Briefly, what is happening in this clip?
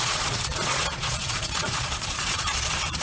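Charcoal pencil scratching and rubbing across thin pattern paper laid over fabric, with the paper crinkling under the hand; faint, in short irregular strokes.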